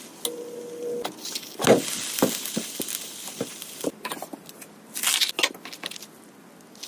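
Red silicone spatula and sandwich clattering in a nonstick frying pan as the grilled cheese is flipped, with one sharp knock about one and a half seconds in and scattered lighter taps. Near the end, a brief crunchy scraping burst as the toasted bread is cut.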